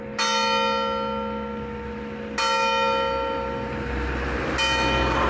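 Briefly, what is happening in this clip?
A single church bell tolling slowly.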